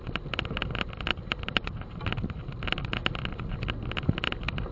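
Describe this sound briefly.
Mountain bike rolling along a gravel dirt road, tyres crunching over stones and the bike rattling with a dense run of small clicks.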